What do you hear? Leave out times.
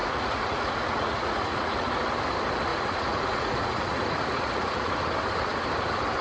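Semi tractor-trailer's diesel engine running as the truck pulls away.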